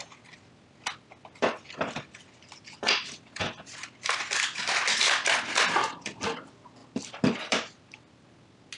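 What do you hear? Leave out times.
Irregular clicks, knocks and light clatter of plastic and metal parts being handled as a Canon iR 3570 copier's fixing (fuser) assembly is taken apart by hand, with a couple of longer stretches of rustling.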